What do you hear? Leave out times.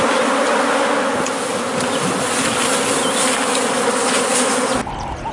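A swarm of honeybees buzzing, a dense steady hum.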